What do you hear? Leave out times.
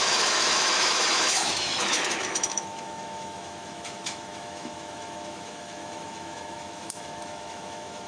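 Colchester Triumph 2000 lathe spindle running steadily at 840 rpm, loud and even.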